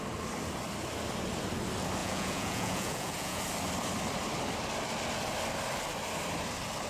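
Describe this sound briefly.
Road traffic passing, cars and a box truck, with engine rumble and tyre hiss on wet pavement.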